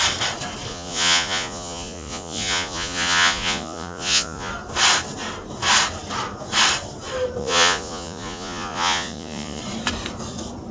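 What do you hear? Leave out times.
A molded chunk of dry, gritty sand being squeezed and crumbled in the hands, over a low rubbing grit.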